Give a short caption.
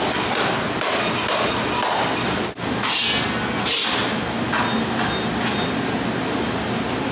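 Naan dough being slapped and patted out by hand.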